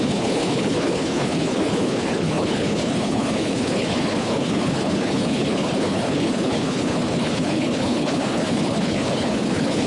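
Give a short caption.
Swollen, muddy flood river rushing past: a loud, steady rush of churning water.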